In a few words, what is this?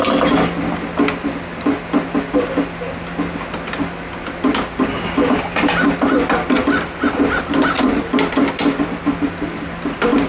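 drill press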